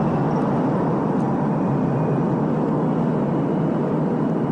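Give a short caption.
Steady cabin noise of an airliner's jet engines and rushing air, heard from inside the passenger cabin during takeoff and the initial climb.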